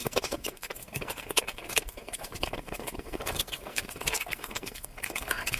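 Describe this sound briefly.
Close-miked eating sounds: a person chewing, tearing and biting food, with irregular wet clicks, smacks and small crunches.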